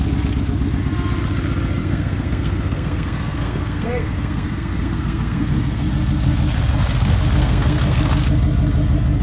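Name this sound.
engine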